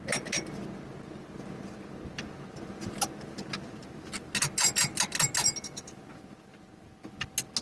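Pull-chain switches of a running Quorum Capri ceiling fan clicking as the chains are pulled, with the metal bead chains rattling: two sharp clicks about a third of a second in, a quick run of clicks around the five-second mark, and a couple more near the end. A faint steady hum from the fan runs underneath.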